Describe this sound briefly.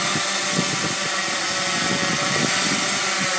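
Multirotor camera drone flying overhead.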